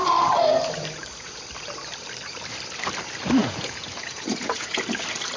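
Water trickling and splashing, with a louder burst of sound about half a second to a second in.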